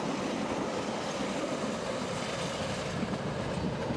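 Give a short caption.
Steam locomotive Ka 942 and its train.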